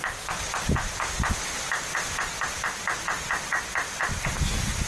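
Strong typhoon wind buffeting the microphone in gusts, with a steady run of sharp, high clicks about four a second throughout.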